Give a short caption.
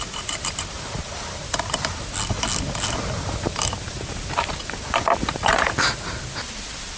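Ratchet wrench clicking in short runs as steel hydraulic fittings are tightened into a flow divider block held in a bench vise.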